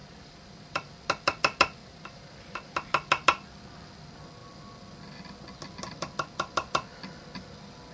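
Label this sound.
metal tool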